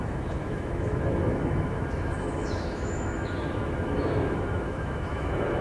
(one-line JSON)
{"title": "Campolide, Portugal - Pedreira da Serafina", "date": "2014-11-05 17:31:00", "description": "Recorded at an old quarry. Serafina.Lisbon.", "latitude": "38.73", "longitude": "-9.18", "altitude": "125", "timezone": "Europe/Lisbon"}